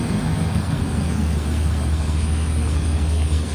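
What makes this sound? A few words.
vehicle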